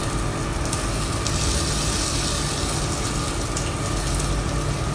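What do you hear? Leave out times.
Steady hiss and hum of a street-food kitchen.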